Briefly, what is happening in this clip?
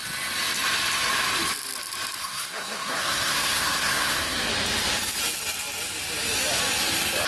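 Electric arc welding: a steady crackling hiss from the arc as steel bars of slat-armour protective screens are welded onto an armoured personnel carrier, with brief breaks as the welder pauses.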